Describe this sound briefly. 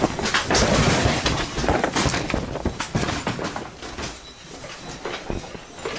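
Dense, irregular rattling and knocking of objects and the building shaking in a strong earthquake, over a low rumble, recorded handheld in the dark.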